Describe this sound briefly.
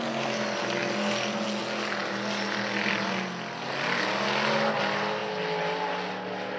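Several dirt-track modified race cars' engines running hard around the oval, their pitch rising and falling as they accelerate down the straights and lift for the turns.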